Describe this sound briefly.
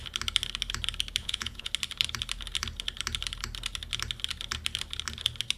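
Fast, continuous typing on a Freyr custom mechanical keyboard, top-mounted with an aluminium half plate, fitted with lubed Hyperglide Black linear switches and GMK keycaps.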